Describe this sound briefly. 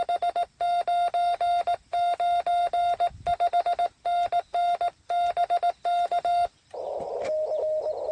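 Morse code keyed on a Yaesu FT-817 transceiver in CW mode: a steady single-pitched beep switched on and off in dots and dashes, most likely the rig's sidetone as the operator sends.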